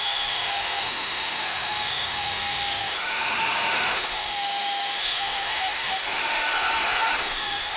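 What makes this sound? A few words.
angle grinder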